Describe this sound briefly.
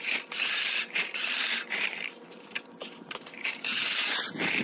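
Earthwise 7-blade push reel mower cutting grass.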